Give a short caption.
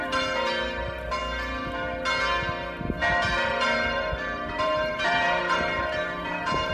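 Church bells ringing as a call to prayer: a steady succession of strikes on several bells.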